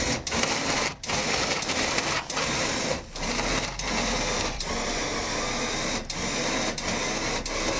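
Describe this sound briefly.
Winch motor running steadily, hauling a snowmobile up a ramp into a pickup bed.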